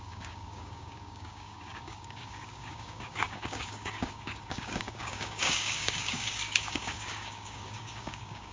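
Boxing sparring: scattered soft thuds of gloved punches and feet shuffling and scuffing on a dirt floor, with a longer stretch of scraping about five to six and a half seconds in.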